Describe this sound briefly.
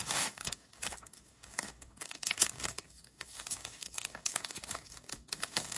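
Foil wrapper of a Topps Chrome trading-card pack being torn open and crinkled by hand.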